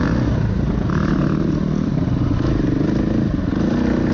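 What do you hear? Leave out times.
A 350 cc dirt bike's engine running under constantly changing throttle while riding rough single track, heard from on the bike, its pitch rising and falling with the terrain.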